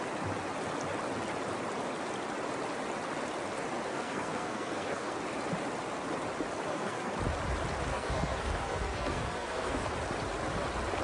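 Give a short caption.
Shallow river running over rocks in small riffles: a steady rush of flowing water, with a low rumble coming and going.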